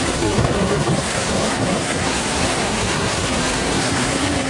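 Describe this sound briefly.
Floodwater rushing through the open spillway gates of a dam and churning in the river below.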